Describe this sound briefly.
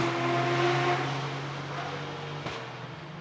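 Aston Martin Vantage GT3 race cars' twin-turbo V8 engines accelerating hard at full throttle.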